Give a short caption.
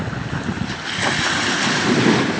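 Small sea waves washing and swelling onto a shore, with wind gusting on the microphone.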